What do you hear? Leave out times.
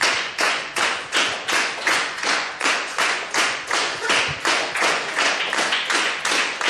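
Audience and jury applauding in unison.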